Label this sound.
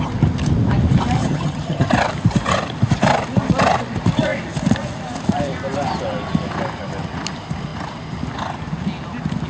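horse hooves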